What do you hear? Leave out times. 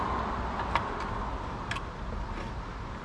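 Scattered sharp metallic clicks and clinks over a steady background hum.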